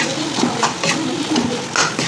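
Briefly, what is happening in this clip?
Metal spatula scraping and knocking against a frying pan while mashing and stirring a potato-and-onion filling.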